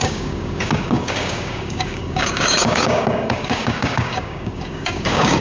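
Metal clinks and knocks as a socket wrench undoes the bolt holding a mower blade to its steel blade disc, with the bolt, washers and blade knocking on the steel. There are separate clinks early on and a quick run of them around the middle.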